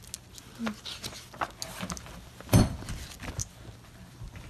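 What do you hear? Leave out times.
A paper picture-book page being turned while the book and a handheld phone camera are handled: light rustles and scattered clicks.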